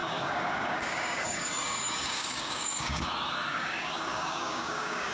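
Canister vacuum cleaner running with its bare hose end drawn over carpet: a steady rush of suction whose pitch rises and falls a few times. Two short knocks come through, one about halfway and one near the end.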